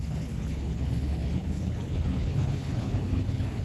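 Outboard motors on bass boats running at low speed with a steady low rumble, with wind buffeting the microphone.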